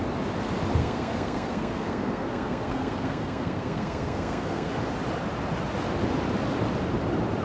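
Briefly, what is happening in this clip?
Rough sea surf breaking in gale-force wind.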